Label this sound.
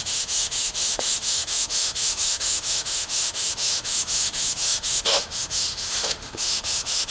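hand sanding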